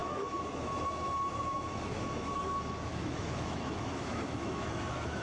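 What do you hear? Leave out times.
Narrow-gauge Ffestiniog Railway passenger carriages rolling in along a curved platform, a steady rumble of wheels on rails. Thin high-pitched squeals come and go over it, from the wheels on the curve.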